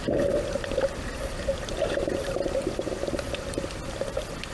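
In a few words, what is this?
underwater gurgling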